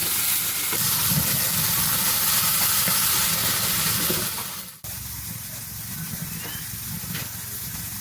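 Fresh alfalfa frying with tomato, onion and chile in an oiled skillet, sizzling steadily. A little past halfway the sizzle cuts off abruptly, leaving a fainter steady hiss.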